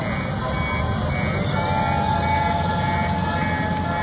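Engines of passing parade vehicles, including the small 3 HP gasoline engines of miniature Model T cars, running with a steady low rumble. About two seconds in, a long steady high tone starts and holds.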